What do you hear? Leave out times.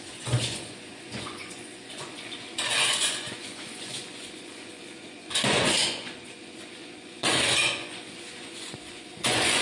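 Dishes and metal pots clattering and scraping against a stainless-steel sink as they are washed by hand.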